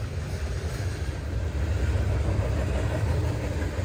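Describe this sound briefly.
Freight cars of a BNSF mixed freight train rolling past close by: a steady heavy rumble of steel wheels on the rails, with some clickety-clack of wheels over the rail joints.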